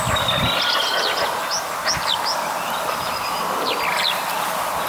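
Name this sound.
thrush flock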